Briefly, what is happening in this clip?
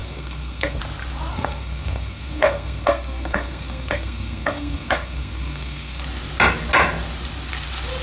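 A spatula taps and scrapes grated carrot and green bell pepper off a plate into a frying pan, about a dozen sharp clicks.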